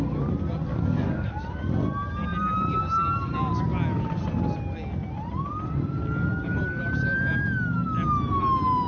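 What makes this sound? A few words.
siren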